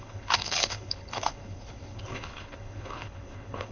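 Close-up crunch of a tortilla chip dipped in cheese sauce being bitten: two loud crunches in the first second and a half, then softer crunchy chewing.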